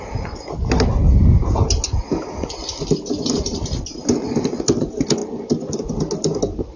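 Irregular light clicks and taps of hand work on an e-bike's rear wheel as its axle is tightened, with a low rumble over the first couple of seconds; the clicking thins out after about seven seconds.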